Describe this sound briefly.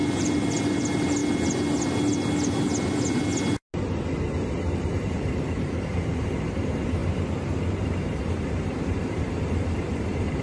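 Aircraft cabin noise: the steady drone of the plane's engines heard from inside the cabin.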